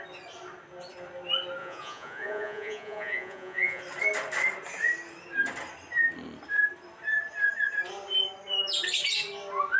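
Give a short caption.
A bird chirping.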